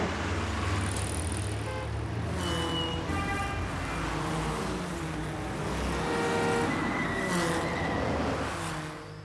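Heavy traffic din of car engines, with car horns honking in short blasts here and there; it fades away about a second before the end.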